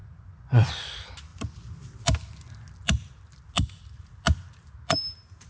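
Hatchet striking an upright wooden log in a regular run of sharp knocks, about one every 0.7 seconds, the last with a brief metallic ring. Just before the knocks comes a short falling vocal sound.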